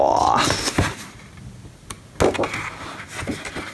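Sheets of a pad of thick craft paper being handled and leafed through: a few light taps and soft rustling.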